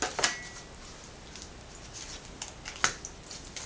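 A deck of tarot cards being shuffled by hand: a scattering of light, irregular card flicks and taps, with one sharper snap about three seconds in.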